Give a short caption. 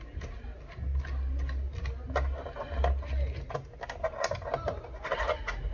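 Small Phillips screwdriver working the screws out of a plastic laptop bottom case: many light, irregular clicks and ticks of the bit on the screw heads and plastic. A low hum comes and goes in stretches.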